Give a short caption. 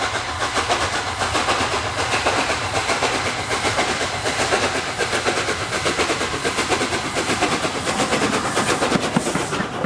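Steam locomotive Flying Scotsman, an LNER A3 4-6-2 with three cylinders, working hard past with a rapid, even exhaust beat that grows steadily louder to a peak.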